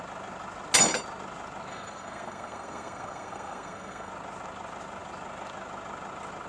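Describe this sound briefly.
A distant off-road vehicle's engine runs steadily at the top of the slope.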